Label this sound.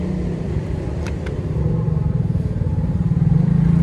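motorcycle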